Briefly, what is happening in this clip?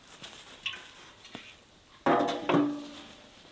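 Sharp taps and clatters of a hooded crow's beak and feet on a wooden table and a steel kitchen knife.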